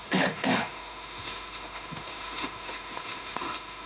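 A person coughing twice in quick succession, two short, loud coughs close together near the start, followed by faint small rustling sounds.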